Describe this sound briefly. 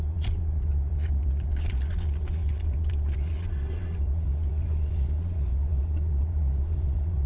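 A man chewing a mouthful of Burger King Whopperito, a Whopper wrapped in a flour tortilla.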